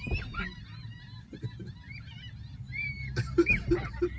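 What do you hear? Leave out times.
A flock of domestic fowl calling over one another, many short squawks and honks overlapping, over a steady low hum.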